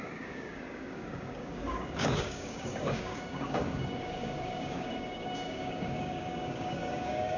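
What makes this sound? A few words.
train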